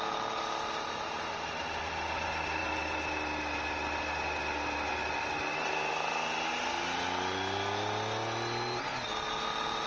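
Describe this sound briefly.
Triumph Tiger 800 XC's three-cylinder engine running under way.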